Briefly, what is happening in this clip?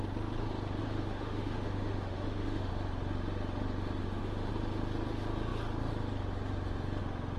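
Single-cylinder four-stroke engine of a KTM 690 Enduro R motorcycle running at a steady speed while being ridden.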